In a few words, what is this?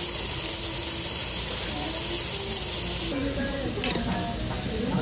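sizzling meat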